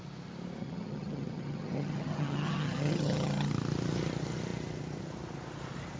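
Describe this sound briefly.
Road traffic.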